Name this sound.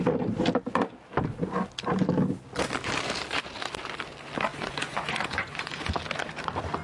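cat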